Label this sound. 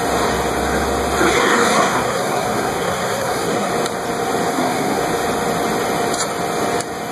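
mechanical hum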